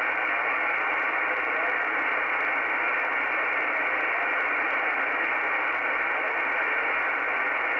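Icom IC-R8500 communications receiver in upper-sideband mode on the 20-metre amateur band, putting out steady band noise between transmissions. It is an even hiss with the high end cut off sharply by the narrow sideband filter.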